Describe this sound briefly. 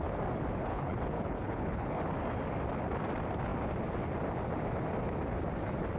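Loud, steady wind buffeting the microphone of a moving vehicle, with a low rumble of travel beneath it.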